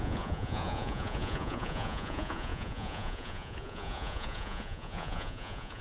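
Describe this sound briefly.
Foes Hydro 2 downhill e-bike clattering and rattling at speed over a rough dirt trail: tyres, chain and suspension knocking, with a heavy rumble of wind and jolts on the camera.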